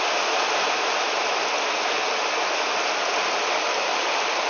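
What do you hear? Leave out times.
Heavy rain falling steadily in a thunderstorm.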